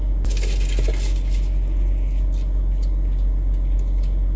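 Toyota Sienna minivan idling, heard from inside the cabin as a steady low rumble, with a few faint clicks.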